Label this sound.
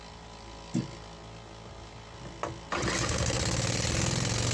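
engine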